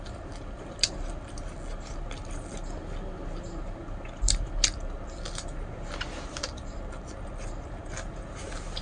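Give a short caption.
Close-miked eating by hand: chewing of chicken curry and rice, with many short mouth clicks and smacks and a few low thumps.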